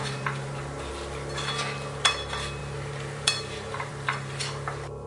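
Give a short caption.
Cooking utensils knocking and clacking against a nonstick frying pan as glazed, fried sweet potato chunks are tossed: a scattering of sharp clicks.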